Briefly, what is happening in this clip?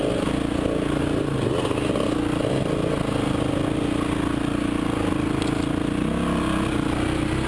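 Off-road motorcycle engine running steadily under load while riding a rough dirt trail, heard from the rider's seat.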